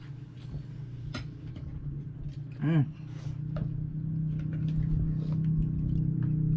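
An engine running steadily, its hum coming in about halfway and growing louder, with scattered clinks of cutlery and dishes at the table and a brief voice about three seconds in.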